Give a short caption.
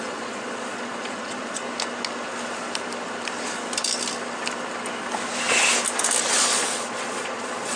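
Two microwave ovens running with strings of Christmas lights inside: a steady low hum broken by scattered sharp snaps and crackles of the wires and bulbs arcing.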